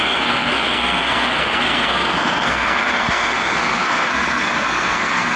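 AM radio static: a steady hiss from a Pensonic Microblast portable radio's speaker while it is tuned between stations, with one soft knock about three seconds in.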